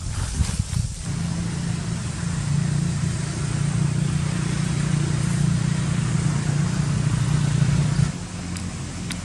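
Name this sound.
motor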